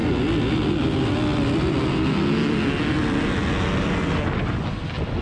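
Motocross dirt bike engine running at high revs, close up, its pitch climbing and dropping as it accelerates through the gears. A little past halfway the sound eases briefly, with some sharp knocks.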